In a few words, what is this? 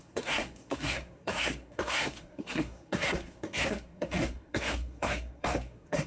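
spokeshave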